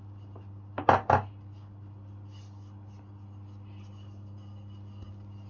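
A wooden rolling pin knocks on a wooden board three times in quick succession about a second in, while scone dough is rolled out. A steady low hum runs underneath.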